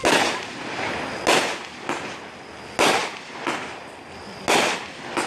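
Fireworks going off: about seven sharp bangs, roughly one every second, each followed by a short echoing tail.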